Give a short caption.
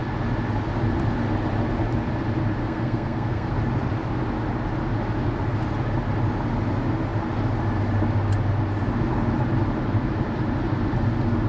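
Steady engine drone and road noise from a vehicle cruising at highway speed, with a constant low hum.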